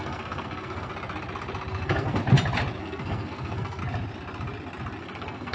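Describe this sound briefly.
Diesel engines of a JCB 3DX backhoe loader and a Swaraj 735 FE tractor running steadily.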